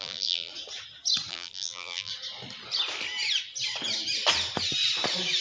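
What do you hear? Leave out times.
A flock of birds chirping and squawking together in a dense, chattering chorus.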